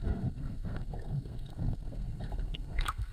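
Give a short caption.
Water splashing and sloshing with knocks and bumps of handling as a large freshwater corvina is pulled from the river at night.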